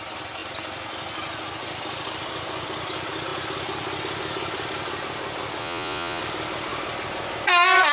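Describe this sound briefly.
Diesel locomotive horn.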